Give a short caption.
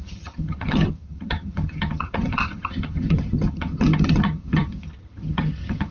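Irregular clicks and knocks, with a few dull thuds, as parts of a trench rammer's foot assembly are shifted and lined up by hand.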